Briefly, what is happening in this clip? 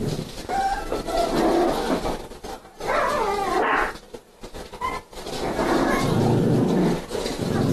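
Jack Russell Terrier puppies at play giving short, high cries.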